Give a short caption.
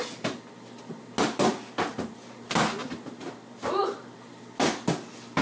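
An inflatable beach ball being hit back and forth by hand: a string of sharp slaps at uneven intervals, about ten in all.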